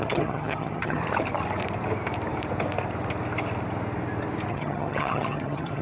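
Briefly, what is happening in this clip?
Fishing net being hauled by hand over the side of a small boat: scattered knocks and scrapes against the hull.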